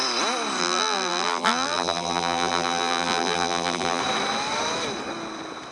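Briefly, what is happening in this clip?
Motorcycle on the move on a wet road.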